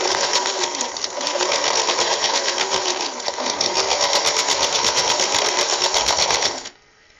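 Singer 533 sewing machine running at speed, stitching a zigzag seam through fabric: a fast, even clatter of needle strokes, about seven a second. It slows briefly twice, then stops abruptly near the end.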